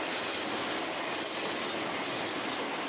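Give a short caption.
Double-stack intermodal container freight train passing close by.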